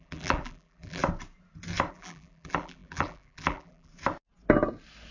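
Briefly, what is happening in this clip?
A kitchen knife slicing onion on a thick wooden cutting board.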